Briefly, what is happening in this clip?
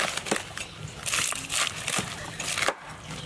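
Knife chopping and cutting into a whole roasted pig, going through crisp charred skin and rib bones.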